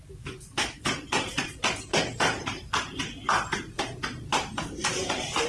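Roti dough slapped back and forth between the palms to flatten it by hand, a steady run of soft, faint slaps about four a second that starts about half a second in.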